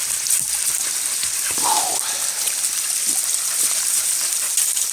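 Steady rush of running water from a nearby stream, with a few sharp clicks and snaps and a brief whine a little under two seconds in.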